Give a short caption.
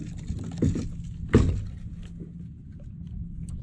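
Water lapping against a small fishing kayak's hull over a steady low rumble.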